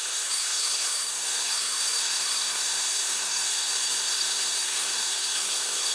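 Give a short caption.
Table saw running and crosscutting walnut.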